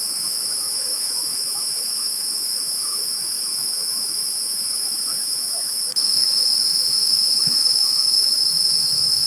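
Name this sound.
insects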